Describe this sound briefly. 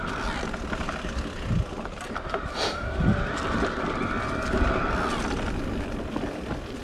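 Electric mountain bike ridden along a dirt trail: a constant rush of tyre, drivetrain and wind noise, with knocks and rattles over bumps.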